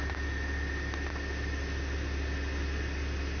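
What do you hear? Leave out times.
LiAZ-5292.65 city bus's engine idling, a steady low hum heard from inside the passenger cabin, with a thin steady high whine over it.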